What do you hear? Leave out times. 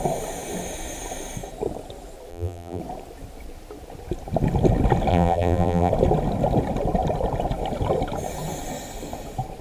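A scuba diver breathing through a regulator underwater.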